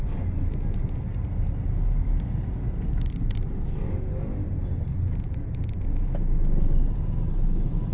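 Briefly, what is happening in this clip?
Steady low rumble of a car driving, heard from inside the cabin: engine and tyre noise, with scattered light clicks now and then.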